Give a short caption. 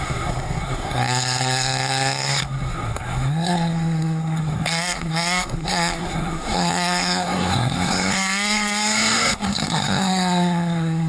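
Exhaust note of a Renault Clio 172 Cup's 2.0-litre four-cylinder, heard at the tailpipe under hard driving. The revs climb and drop off several times over the stretch.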